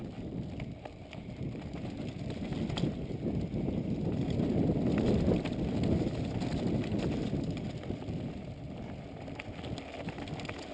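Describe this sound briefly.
Mountain bike riding over a rough dirt and sand trail: a steady low rumble of the tyres on the ground, broken by many small rattles and knocks from the bike over the bumps.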